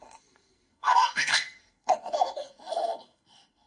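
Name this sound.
baby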